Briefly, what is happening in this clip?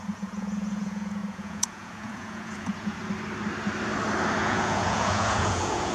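A vehicle going by.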